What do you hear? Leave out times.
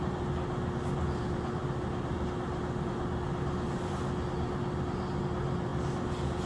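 Steady mechanical background noise: a low rumble with a constant mid-pitched hum, unchanging throughout.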